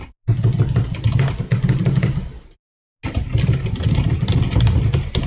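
Typing on a computer keyboard: a quick run of key clicks over a low thudding, with two short drop-outs to silence, about half a second in and near the middle.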